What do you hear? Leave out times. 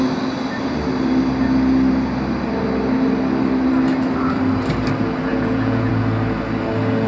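Taiwan Railway Chu-Kuang express train pulling out: a steady humming drone with a low rumble as the coaches move away.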